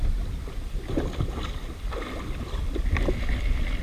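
Choppy sea water slapping against the hull of a drifting jet ski, with wind buffeting the microphone and a few faint clicks.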